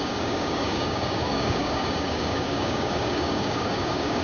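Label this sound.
jet engine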